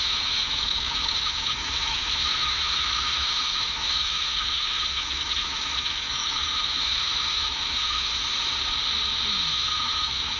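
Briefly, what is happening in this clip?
Motorcycle riding at a steady speed: steady engine and wind noise picked up by a GoPro action camera mounted on the bike, with no change in speed.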